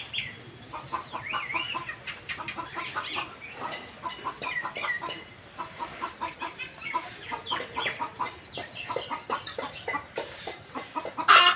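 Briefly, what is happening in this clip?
Chickens clucking faintly in a quick, broken patter. Three louder, sharp calls stand out.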